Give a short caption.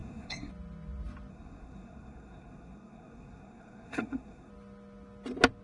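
Light handling of an IC lead setting tool: about five short, sharp clicks and taps as the chip and the steel ball bearings on its aluminium block are set by hand.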